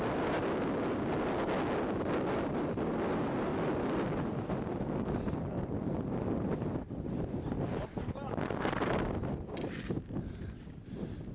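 Strong wind blowing across the camera's microphone: a loud rushing noise, steady at first, then more uneven with gusts and dips in the second half.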